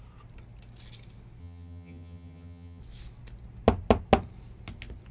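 Hard plastic trading-card cases clacking together on a table: three sharp clicks in quick succession about four seconds in, after light handling noise over a low steady hum.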